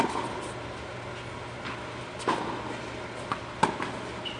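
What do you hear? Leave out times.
Tennis ball struck back and forth by rackets in a doubles rally: four sharp pops.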